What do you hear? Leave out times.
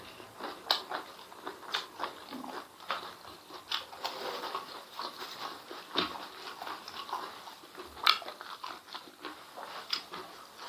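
Close-miked chewing and lip smacking of a man eating spicy beef and chicken intestines with rice by hand. It is a steady run of short smacking clicks throughout.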